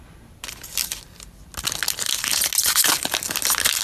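A Panini Prizm baseball card pack's foil wrapper being torn open by hand. Faint crinkling at first, then loud, dense crinkling and tearing from about two seconds in.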